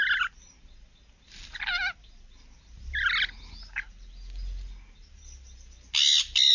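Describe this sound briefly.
Rainbow lorikeets calling.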